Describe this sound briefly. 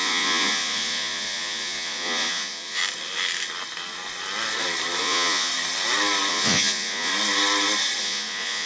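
1955 Maico's two-stroke single-cylinder engine heard on board, revving up and down repeatedly as the rider works through the gears.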